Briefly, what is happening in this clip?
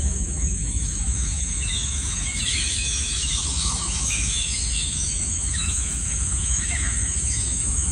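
Steady high-pitched insect drone, with scattered faint bird chirps and a low steady rumble underneath.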